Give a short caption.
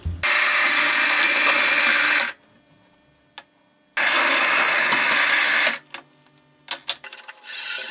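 Drill boring into an aluminium pulley: two steady stretches of drilling that cut off abruptly, with a pause between them.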